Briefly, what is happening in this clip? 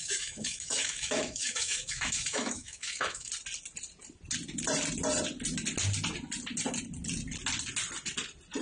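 Metal spatula scraping and tapping against a wok while stir-frying fried rice.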